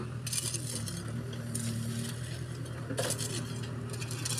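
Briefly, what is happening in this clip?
Backhoe loader's diesel engine running steadily, with crushed stone clinking and scraping in many short sharp clicks as it is spread and levelled by the bucket and a shovel.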